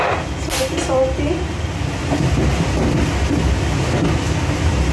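Two sharp knocks in the first second, then stir-frying of broccoli and bell pepper in a wok on a gas burner, with a spatula clinking now and then against the pan.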